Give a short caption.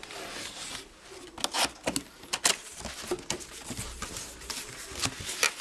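Cardboard box and styrofoam packing insert being handled and pulled apart by hand, with plastic wrapping rustling: irregular scrapes, rustles and knocks.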